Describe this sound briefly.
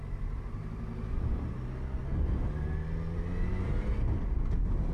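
Motorcycle engine running at low revs.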